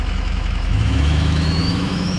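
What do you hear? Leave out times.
Ford F-350's 6.0 Power Stroke V8 turbo-diesel on its stock exhaust, running at a loud idle just after a cold start.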